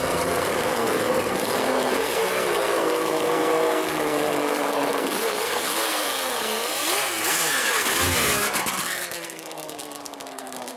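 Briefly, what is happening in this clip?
Kawasaki H2-based three-cylinder two-stroke engine in a custom drag motorcycle, running as the bike is ridden at low speed.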